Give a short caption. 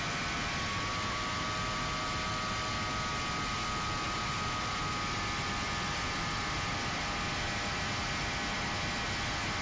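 High-performance catamaran powerboat running flat out at about 90 mph.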